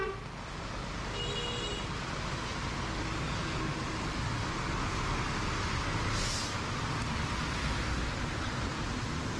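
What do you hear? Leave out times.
Heavy monsoon rain falling on a road, a steady loud hiss throughout.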